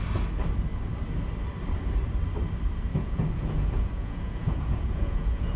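Electric train running through a station's points, heard from inside the cab: a steady low rumble with irregular clacks as the wheels cross rail joints and switches.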